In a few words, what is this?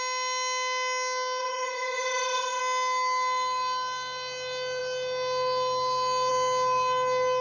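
tornado siren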